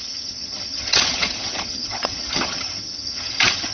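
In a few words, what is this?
rustling vegetation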